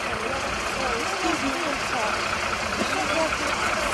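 Steady idling of stopped vehicle engines, with indistinct voices over it.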